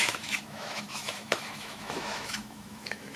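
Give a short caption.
Thick glossy pages of a hardcover earbook being turned and smoothed by hand: soft paper rustles and slides.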